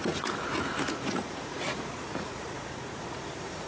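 A few faint, sharp clicks of handling in the first second and a half, then near silence with faint background hiss.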